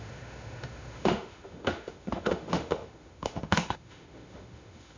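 A quick run of sharp clicks and knocks from kitchenware being handled, about eight of them in two and a half seconds.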